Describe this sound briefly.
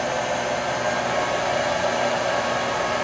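Steady whooshing hiss of a fan running, with a faint steady high tone and no change in level.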